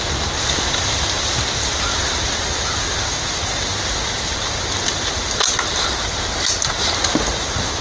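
Sharp metallic clicks from working the action of a Keystone Crickett single-shot .22 LR rifle: two louder clicks about a second apart, each followed quickly by a smaller one, then a few fainter clicks near the end. A steady low outdoor rumble runs underneath.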